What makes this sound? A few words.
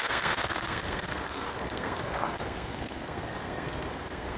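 rustling leaves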